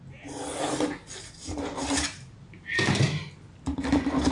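A cardboard pattern sheet and plastic ruler being handled and slid on a plastic cutting mat: four short scraping, rustling sounds, each about half a second long.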